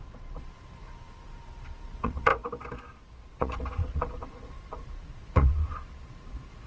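Knocks and thumps on a fiberglass boat deck in three short clusters, the loudest a heavy thump near the end, over a low rumble and a faint steady high tone.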